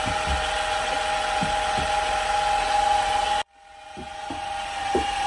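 A motor-driven paint sprayer pump running steadily with a constant whine, cutting out suddenly about three and a half seconds in and then starting again. Faint soft knocks come from a stick stirring white shading paint in a bucket.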